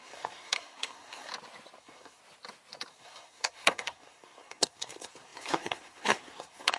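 Strap buckles on a rooftop tent's cover being unclipped one by one: a series of sharp clicks, irregularly spaced, over the rustle of the straps and the stiff fabric cover.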